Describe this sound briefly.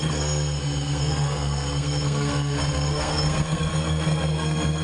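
Tricopter's electric motors and propellers running with a steady hum, heard from its onboard camera.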